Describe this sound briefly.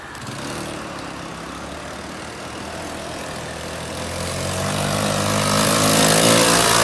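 Kuba MX220 ATV engine running as the quad rides over sand and gravel.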